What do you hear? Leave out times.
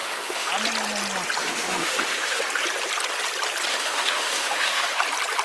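Rushing water of a small, fast-flowing stream.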